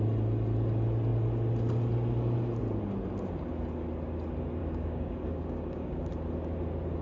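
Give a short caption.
Car driving, heard from inside the cabin: steady engine hum and road noise.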